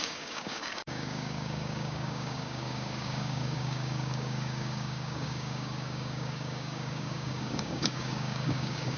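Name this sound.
engine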